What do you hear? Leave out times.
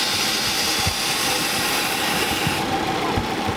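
A miniature ride-on steam road engine running under way.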